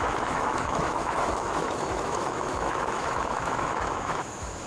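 Dense crackling noise with irregular low thuds, dropping off about four seconds in.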